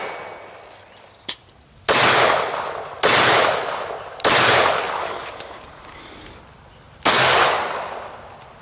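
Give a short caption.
9mm Glock pistol shots fired in strings, each trailing off in a long echo.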